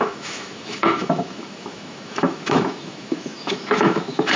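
Stiff paper of a hand-made accordion-fold book rustling and tapping as it is unfolded page by page: a string of faint, short crackles and taps, about eight in all.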